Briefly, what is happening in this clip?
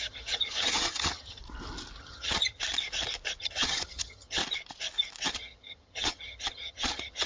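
Ferro rod scraped again and again with a steel striker, a run of quick, rasping strikes throwing sparks onto a gob of lip balm.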